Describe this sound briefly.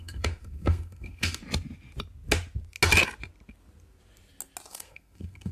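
Close-up eating sounds: a serving spoon and fork clinking and scraping against a glass bowl, ceramic bowls and a plate in scattered sharp knocks, some loud, with chewing in between.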